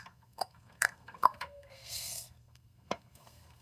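A child clicking her tongue about twice a second, four times, as the 'tick-tock' of a clock. A short breathy hiss follows about two seconds in, and one more click comes near the end.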